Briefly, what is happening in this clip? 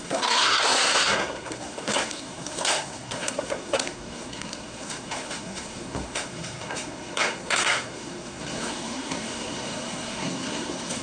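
Metal kitchenware being handled: a stainless cake ring and a steamer pot knocking and clattering, with three longer scraping sounds along the way.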